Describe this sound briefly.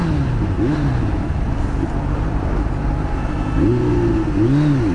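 Kawasaki Z900's inline-four engine running through an SC Project exhaust while riding, its note falling as the bike slows.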